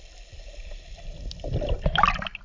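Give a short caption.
Muffled sloshing and gurgling of lake water around a camera held underwater, with a few sharp splashes scattered through.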